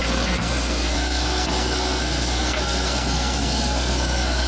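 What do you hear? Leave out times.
Hitachi ZX110MF excavator's diesel engine running steadily during ditch work.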